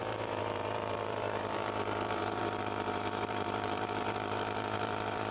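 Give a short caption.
Suzuki DR350 single-cylinder four-stroke dirt-bike engine held revved for a burnout, its rear wheel spinning in grass; the engine note stays steady with slight rises and falls.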